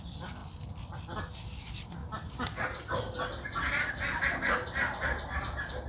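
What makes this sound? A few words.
duck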